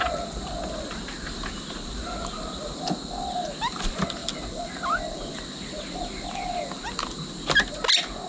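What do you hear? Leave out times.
Mynas feeding at a bird table: a scattering of sharp taps and clicks of beaks and feet on the plates and concrete, over soft repeated bird calls.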